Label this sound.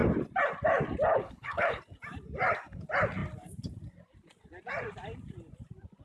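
dog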